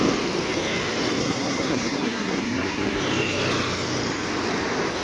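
Road traffic passing close by on a city street: a motorcycle goes by at the start, then a steady mix of engine hum and tyre noise.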